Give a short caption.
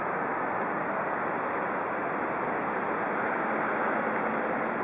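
Steady rushing outdoor background noise.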